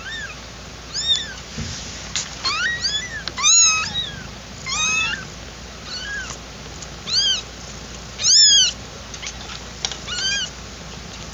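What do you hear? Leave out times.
One-week-old kittens mewing: short, high-pitched cries that rise and fall, repeated many times at irregular intervals, sometimes several in quick succession.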